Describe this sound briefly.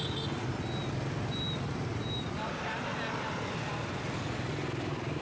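Dense scooter and motorcycle traffic passing close by, a steady mix of small engines running.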